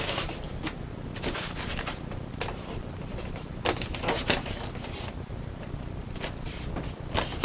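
Foam RC airplane wings, an E-flite Extra 300 3D's, being handled: scattered soft rubs, scrapes and light knocks as they are picked up, turned over and set against the carpeted table, over a steady low room hum.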